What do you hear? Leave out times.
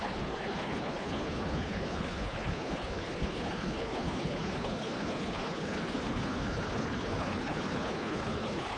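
Steady rushing of river water pouring over a weir, with wind on the microphone.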